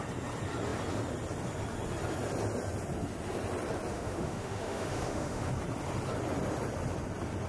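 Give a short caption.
Freight train of covered hopper wagons rolling past at close range: a steady rumble of steel wheels on rail.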